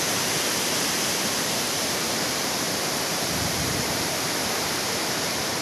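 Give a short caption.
Waterfall pouring steadily into its pool: a loud, even rush of falling water.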